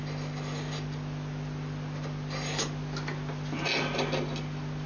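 Two short scrapes of a marking tool drawn across 10 mm steel plate, one about three seconds in and a slightly longer one about a second later, over a steady low hum.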